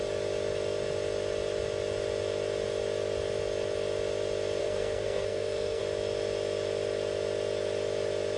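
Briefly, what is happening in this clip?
Spray-painting equipment's motor running steadily and loudly: a constant drone over a low hum, with no change in pitch or level.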